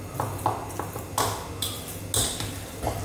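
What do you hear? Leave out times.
Hand mixing a thick semolina-and-curd vada batter in a bowl, with about a dozen irregular clinks and knocks against the bowl, some ringing briefly.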